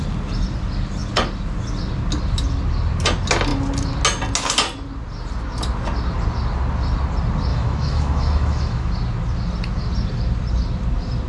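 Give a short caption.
Metal handling on the ArcDroid CNC robot: scattered light clicks.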